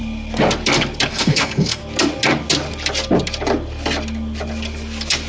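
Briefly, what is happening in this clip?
A rabid St. Bernard attacking a car window.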